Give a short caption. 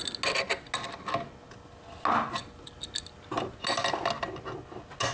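Steel parts clinking and scraping irregularly inside a Ford Toploader four-speed transmission case as the reverse shift rail is rotated to line up with its fork.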